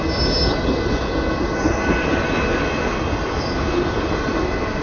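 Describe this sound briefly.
Union Pacific freight train of boxcars rolling past at close range: a steady rumble and clatter of wheels on rail.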